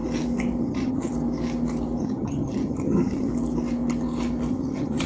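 Close-up chewing of a mouthful of Doritos nachos: a run of small, irregular crunches. About two and a half seconds in, a brief low hum falls in pitch.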